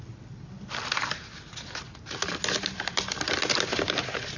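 Plastic bubble wrap crinkling and crackling as it is handled and pushed aside. It starts about a second in, and the sharp crackles come thicker from about halfway.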